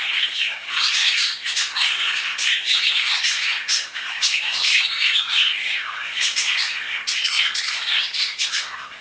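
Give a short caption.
A flock of budgerigars chattering and squawking together: a dense, unbroken mix of warbles, chirps and sharp calls.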